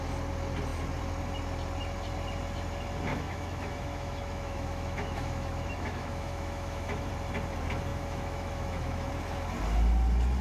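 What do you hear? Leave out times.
Side-loading garbage truck's diesel engine running at low speed.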